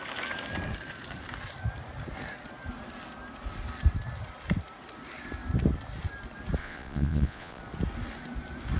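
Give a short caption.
Wind and rumble on the microphone of someone riding an electric unicycle over a bumpy track, with irregular low thumps and a faint wavering whine through much of it.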